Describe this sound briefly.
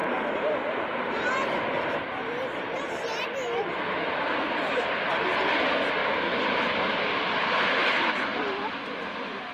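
Ryanair Boeing 737's twin jet engines running loud and steady as the airliner rolls down the runway after landing.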